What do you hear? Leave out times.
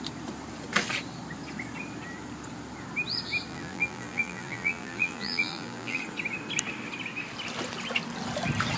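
A golden retriever paddling through lake water, with soft splashing and trickling. Birds call over it: a short high note repeated several times and bursts of chirping.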